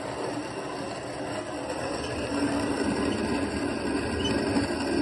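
Freshly roasted coffee beans being ground in an old-fashioned hand-cranked metal coffee mill: a steady grinding rattle that gets louder about halfway through.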